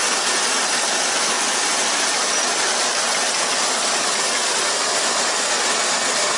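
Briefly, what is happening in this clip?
Rice combine harvester running while cutting rice.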